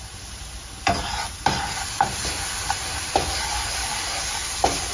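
Wooden spoon stirring and scraping onions, garlic and seasoning sautéing in butter in a nonstick skillet, over a steady sizzle. The spoon's knocks and scrapes start about a second in and come irregularly, with one sharp click the loudest.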